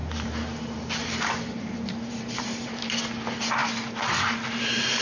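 Paper rustling and crackling in short scattered bursts as a page of a printed instruction booklet is turned and pressed flat by hand, with a longer rustle near the end.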